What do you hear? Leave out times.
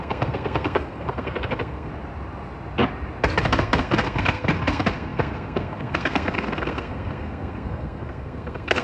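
Fireworks going off in dense, rapid volleys of crackling pops and bangs.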